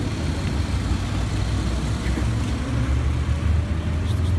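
Steady low rumble of a motor vehicle and street traffic, with a couple of faint clicks near the end.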